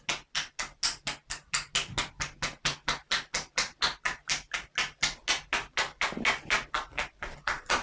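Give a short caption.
Percussive shoulder-tapping massage (kōdahō).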